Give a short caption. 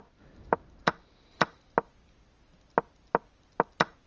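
Chess.com's wooden piece-move sound, a short clack each time the game review steps forward one move.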